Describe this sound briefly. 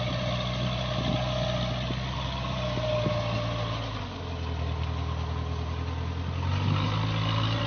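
Engine of a tracked rice-hauling carrier loaded with rice sacks, running steadily as it crawls along.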